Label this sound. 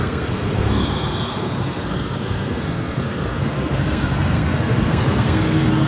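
traffic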